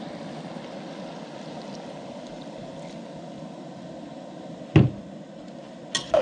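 Beer poured into a hot stainless-steel pot of cabbage and sausage on a propane camp stove, with steady bubbling. About four and a half seconds in, a measuring cup is knocked down on the table, then a metal spatula clinks and scrapes in the pot.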